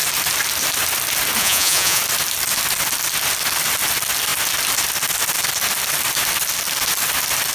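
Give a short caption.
Heavy rain falling on a wooden deck and broad-leaved shrubs, with water streaming off the edge of a thatched roof: a steady, even hiss with fine pattering of drops.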